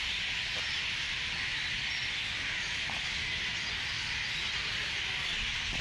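Outdoor evening ambience: a steady, high-pitched chorus with a low rumble of wind on the microphone and a few faint chirps.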